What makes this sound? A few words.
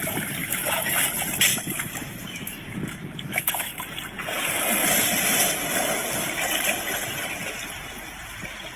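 water splash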